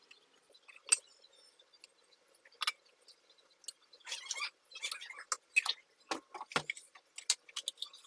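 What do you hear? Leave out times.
Scattered clinks and clanks of stainless-steel kitchenware as a pressure cooker is closed on a gas stove and steel plates and bowls are moved about.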